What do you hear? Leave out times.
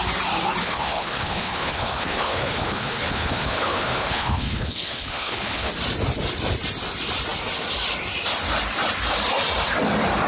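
High-pressure water jet from a pressure-washer lance hissing against a car's door and body panels, its sound swelling and dipping as the jet is swept across different surfaces.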